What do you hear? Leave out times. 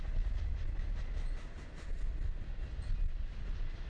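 Freight cars of a mixed freight train rolling past close by: a steady low rumble of steel wheels on rail with repeated clicking over the rail joints and a thin, faint wheel squeal.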